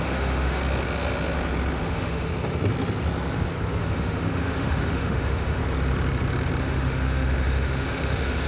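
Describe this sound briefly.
A sportfishing boat's engine drones steadily while trolling, with the rush of the wake and wind over it.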